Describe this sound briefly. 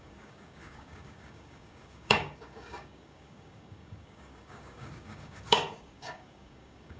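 Kitchen knife cutting lemons on a wooden cutting board: half a dozen sharp knocks as the blade strikes the board.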